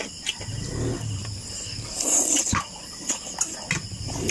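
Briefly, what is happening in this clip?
Close-up eating sounds: chewing, mouth and lip smacking on sauced fried chicken and rice, with small irregular clicks of a fork against a plate.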